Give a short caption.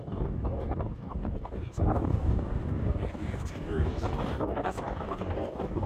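Wind buffeting the phone's microphone, a steady low rumble.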